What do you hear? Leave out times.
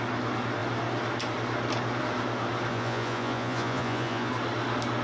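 A few short, sharp clicks and knocks of pine boards and a bar clamp being handled.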